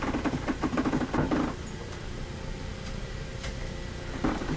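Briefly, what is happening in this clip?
Scattered rustling, soft knocks and clicks from someone moving about on a bed and handling things in a small room.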